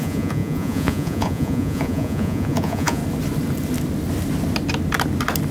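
Scattered light clicks and taps of cables and plastic connectors being handled and plugged into a disc drive and laptop, with a quick cluster of louder clicks near the end, over a low steady room hum.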